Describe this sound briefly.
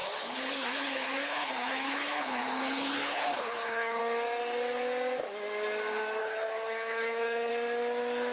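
Ford Fiesta S2000 rally car's two-litre four-cylinder engine working hard on a stage.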